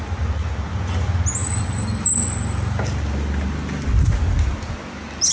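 Baby macaque giving a thin, high-pitched squeal that rises and holds for about a second, followed by a dull thump and, near the end, one short squeak, over a low steady hum.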